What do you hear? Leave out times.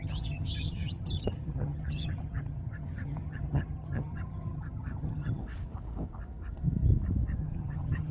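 Domestic ducks calling as they walk and swim, over a steady low rumble.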